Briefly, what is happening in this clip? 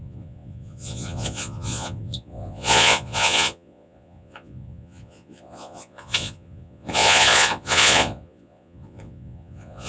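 Knife sawing through a vegetable sandwich's bread slices, short rasping strokes in bursts.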